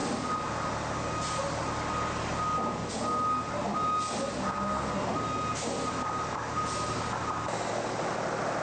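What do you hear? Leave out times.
Large International WorkStar truck running while it is manoeuvred.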